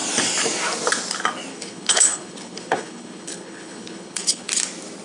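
Small metal clicks and taps from a steel padlock and lock-picking tools being handled on a wooden table, with light rustling; the sharpest clicks come near the middle and in a quick cluster near the end.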